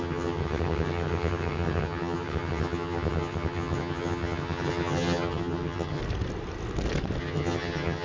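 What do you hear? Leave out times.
Wind rumbling on an action camera's microphone and road noise while riding a VanMoof S3 electric bike.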